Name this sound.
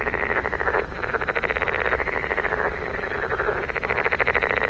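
frog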